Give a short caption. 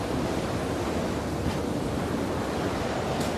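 A steady, even rushing noise with no tune or rhythm.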